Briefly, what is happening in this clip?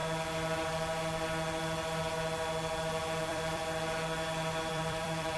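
Quadcopter drone in flight.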